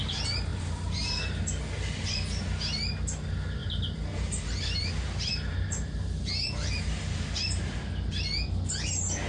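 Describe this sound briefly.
A flock of Gouldian finches and canaries in an aviary chirping and tweeting: many short, high calls overlapping one another, over a steady low hum.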